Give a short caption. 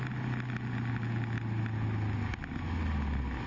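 Motorcycle engine running steadily at speed.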